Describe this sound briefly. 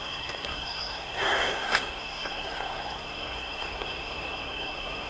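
Steady, high-pitched chorus of night insects.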